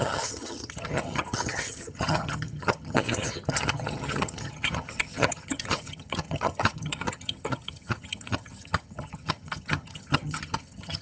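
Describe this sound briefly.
Close-miked eating of a raw triploid oyster: the meat is slurped from its half shell and chewed, giving wet mouth sounds with many small smacks and clicks.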